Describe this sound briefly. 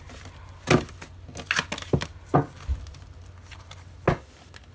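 A tarot deck being shuffled by hand.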